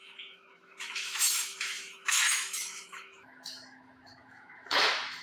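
Metal garage door opener rail parts handled on a concrete floor: a short scraping slide, then two sharp clanks about two and a half seconds apart, each ringing briefly.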